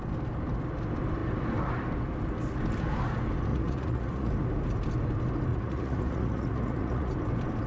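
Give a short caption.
Steady road and engine noise heard inside a moving car's cabin.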